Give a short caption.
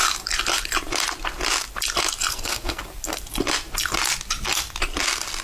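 Close-miked crunching and chewing of frozen passion fruit pulp, its many hard black seeds cracking between the teeth in a dense, irregular crackle, with the wet squish of the pulp.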